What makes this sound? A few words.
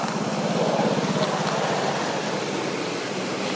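engine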